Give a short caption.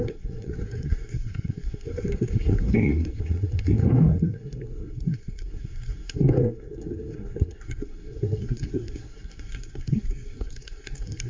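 Underwater sound heard through a camera's waterproof housing: a low muffled rumble with repeated dull knocks.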